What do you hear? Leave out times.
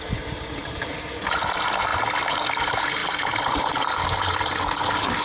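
A thin stream of fresh distillate running from a pot still's condenser outlet pipe and trickling steadily into a bucket.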